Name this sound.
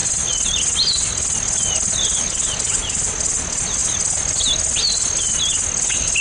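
insects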